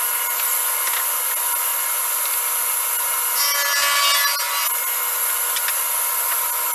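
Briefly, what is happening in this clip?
Table saw running steadily with a constant whine as a painted raised-panel cabinet door is fed along the fence, its blade shaving a thin strip, a 32nd to a 16th of an inch, off the door's edges.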